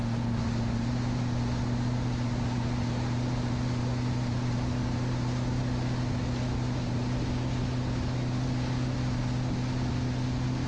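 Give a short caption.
Mastercraft Prostar 190 ski boat under way at speed: the steady drone of its inboard V8 engine over the hiss of spray and wind along the hull.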